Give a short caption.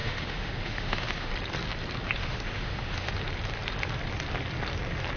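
Bream fillets sizzling in oil in a frying pan: a steady crackling hiss with many small spits and pops, over a low steady rumble.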